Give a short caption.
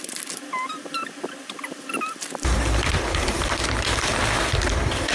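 Plastic stick-pack cat treats handled and set down on a wooden floor: light taps and crinkles, with a few short squeaky chirps.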